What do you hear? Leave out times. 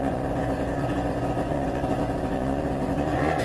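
Hangkai 18 HP two-stroke outboard motor running on a stand.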